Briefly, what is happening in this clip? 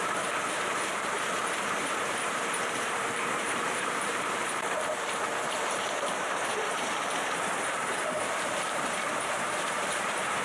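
Bottling and labelling line running.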